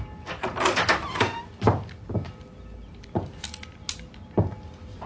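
A door lock and latch rattled and worked, with footsteps and knocks on wooden boards: a run of sharp clicks and knocks, densest about a second in and again a few seconds later.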